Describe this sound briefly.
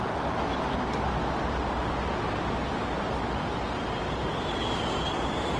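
Steady hum of distant road traffic from an elevated highway.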